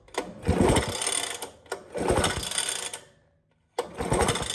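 The pull-cord recoil starter on an old Atco lawnmower engine is pulled three times. Each pull whirrs and clicks for about a second as the engine spins over freely with its spark plug out, cranked to check for a spark at the plug.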